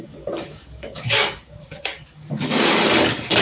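Brown pattern paper being handled: a few short scratches of a pen on the paper, then nearly a second of paper sliding and rustling, ending in a sharp knock.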